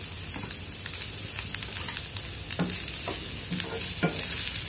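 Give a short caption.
Vegetables sizzling as they stir-fry in a non-stick frying pan.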